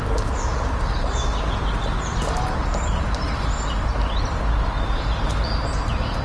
all the mornings of the ... - apr 16 2013 tue
Maribor, Slovenia